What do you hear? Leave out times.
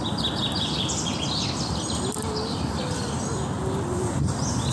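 Small birds chirp and sing in short repeated phrases over a steady outdoor hiss. About a dozen sharp, scattered cracks come from a red squirrel biting open pine nut shells.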